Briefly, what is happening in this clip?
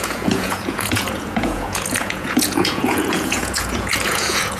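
Close-miked slurping and chewing of instant noodles by two people eating with chopsticks: a dense run of wet smacks and short sharp clicks.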